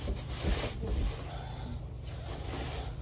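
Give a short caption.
Bed sheets and a blanket rustling, with soft bumps, as a person shifts about under the covers, over a steady low hum.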